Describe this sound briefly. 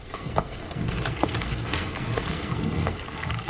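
Water running and splashing into a stainless-steel kitchen sink, a steady rush.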